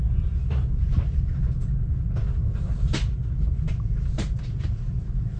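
Passenger train running along the track, heard from inside the carriage: a steady low rumble with scattered sharp clicks and knocks.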